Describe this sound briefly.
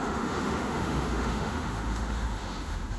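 Police Dodge Durango driving past, tyres and engine rumbling on the road.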